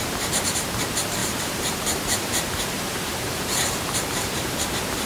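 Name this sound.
pencil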